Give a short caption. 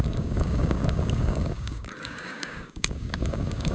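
Small wood fire crackling and popping inside a hollow log, with sharp snaps throughout.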